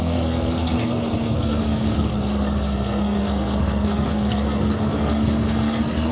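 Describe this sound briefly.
Tractor-powered peanut thresher running steadily.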